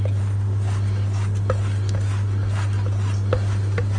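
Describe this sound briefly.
Cheese being grated on a hand-held metal grater: a run of soft, irregular rasping strokes with a few light ticks. A steady low hum runs under it and is the loudest sound.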